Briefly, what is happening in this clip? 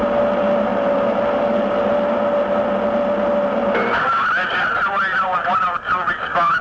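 Old 1970s fire-department two-way radio traffic: thin, narrow-band, hard-to-make-out voices over the channel.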